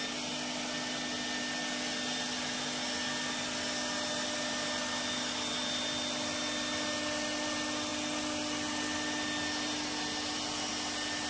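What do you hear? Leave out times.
CNC router spindle running steadily while routing a sheet, a high whine over a continuous rushing hiss.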